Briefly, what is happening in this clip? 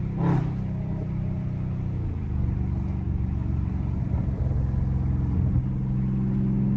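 Straight-piped, catless exhaust of a Dodge Charger Scat Pack's 392 Hemi V8 under way, heard from inside the cabin with the windows down. It runs as a steady deep drone.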